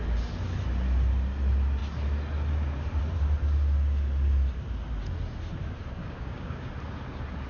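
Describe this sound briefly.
Street traffic noise.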